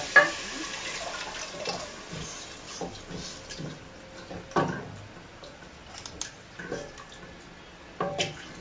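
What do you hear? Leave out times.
Chopped onion and garlic sizzling in oil in a stainless steel pot, with a wooden spoon stirring and knocking against the pot.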